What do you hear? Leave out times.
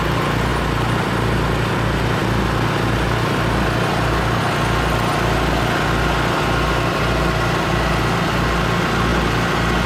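A 6.5-horsepower single-cylinder gas engine running steadily, driving a shaker-screen soil sifter, with a Kubota tractor's engine running close by as its loader comes in.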